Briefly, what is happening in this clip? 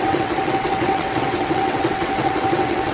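CNY computerized embroidery machine stitching a design: a steady run of rapid needle strokes with a constant hum. This is a test run after a broken part was replaced.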